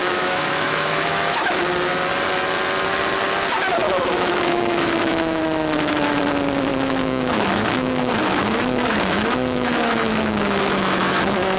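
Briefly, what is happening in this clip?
Turbocharged Kawasaki ZX-10R inline-four motorcycle engine in an MK Indy kit car, driven hard, its pitch rising and falling again and again as it revs and eases off.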